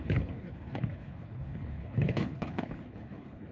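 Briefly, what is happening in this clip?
Aerial firework shells bursting: a long run of sharp bangs at irregular intervals, some coming in quick clusters of two or three.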